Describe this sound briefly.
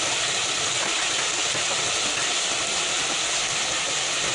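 Pork belly sizzling steadily in a clay pot as its sauce cooks down, with a few sharp clicks and scrapes from a wooden spatula against the pot.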